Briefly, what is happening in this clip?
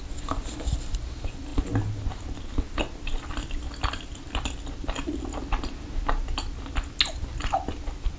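A person chewing smoked oysters close to the microphone: many small irregular mouth clicks as he eats.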